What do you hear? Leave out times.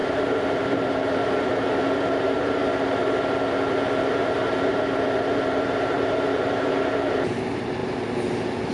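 Heavy diesel machinery, most likely the mobile crane's engine, running steadily with a constant hum.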